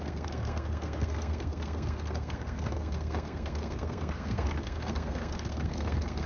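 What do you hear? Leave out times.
Fishing boat's engine running steadily, with a continuous hiss of rushing or spraying water over it.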